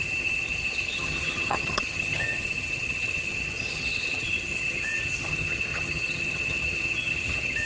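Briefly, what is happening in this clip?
Outdoor autumn ambience: a steady, high-pitched insect trill runs throughout while small birds chirp.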